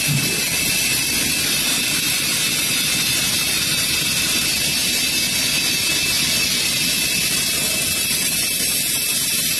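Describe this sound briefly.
Multi-spindle CNC wood turning lathe running, several wooden columns spinning against the cutters: a steady, loud mechanical whirring and hiss with a thin high tone held through it.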